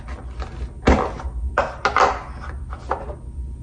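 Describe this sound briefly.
Small plastic GoPro mount parts being handled and pressed into the moulded insert of a hard camera case on a tabletop: a series of irregular clicks and knocks.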